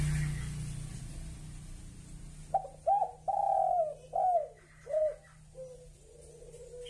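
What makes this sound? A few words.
spotted dove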